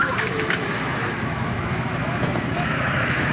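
Steady rumble of motor vehicle noise, with faint voices in the background.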